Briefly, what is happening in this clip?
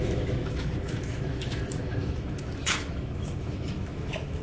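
Hands squelching and scooping through wet mud.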